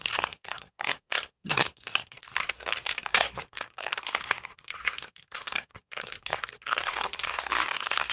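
Plastic wrapper of a DIY candy kit crinkling and rustling in irregular bursts as it is handled and cut open with small scissors.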